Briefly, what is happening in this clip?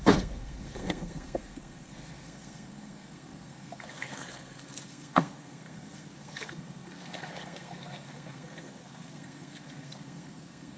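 Kayak paddling, with soft swishing paddle strokes.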